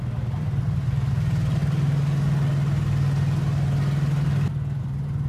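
Small ride-on train's engine running steadily with a low hum, made louder and more rattling by the walls of a tunnel the car is passing through. The rattle and hiss drop away suddenly near the end while the engine hum carries on.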